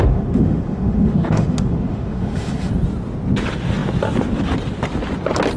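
Footsteps and a few sharp knocks and thumps as someone steps down from an SUV, then rustling and knocks of nylon gear bags being handled in the vehicle's cargo area.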